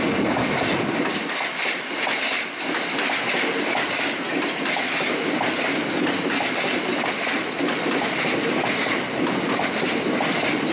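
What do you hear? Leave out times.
A train passing close by, its wheels clattering rapidly over rail joints and points, over a steady rumble.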